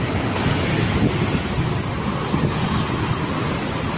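Road traffic: motorbikes and cars passing close by on a city street, a steady mixed rumble of engines and tyres.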